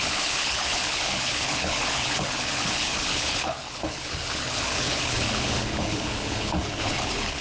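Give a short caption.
Chicken wings and onions sizzling as they fry in oil in a nonstick wok, with a wooden spatula stirring them and a few sharp knocks against the pan.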